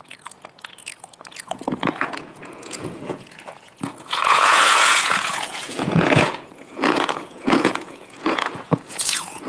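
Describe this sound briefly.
Close-miked ASMR mouth sounds: a rapid run of wet lip smacks and tongue clicks, with fingertips at the lips.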